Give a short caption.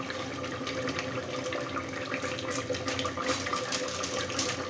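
Mutton pieces sizzling and bubbling in hot fat and their own juices in an open aluminium pressure cooker, a steady crackle with a steady hum under it.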